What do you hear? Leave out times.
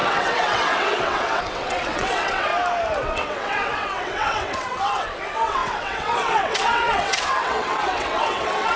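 Boxing arena crowd yelling and cheering, many voices at once, through a heated exchange in the ring.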